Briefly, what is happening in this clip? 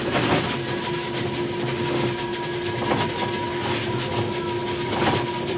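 Electric ice block crusher running: a steady motor hum under a continuous rattling clatter of ice, with a few sharper knocks.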